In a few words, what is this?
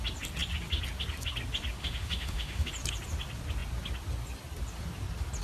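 bird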